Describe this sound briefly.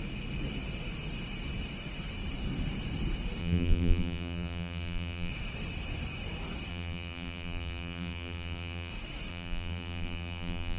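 Steady chorus of night insects, a high, evenly pulsing chirr.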